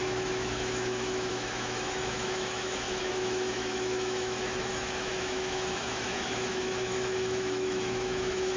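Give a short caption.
Compact walk-behind floor scrubber running steadily as it scrubs old wax off a hardwood floor. Its motors hum with a steady whine over a wide rushing noise.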